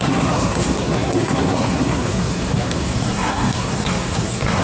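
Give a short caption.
Indistinct voices of people talking across a gym, with scattered knocks and thuds from rubber balls rolled and caught on a hardwood floor.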